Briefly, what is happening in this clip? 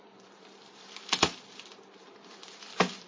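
Bubble wrap being cut open with a knife and pulled off: plastic crinkling with a dozen or so scattered sharp pops, over a steady low hum.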